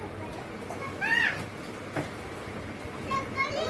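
A caged pet parakeet calling: one shrill arching squawk about a second in, then a run of short chattering notes near the end.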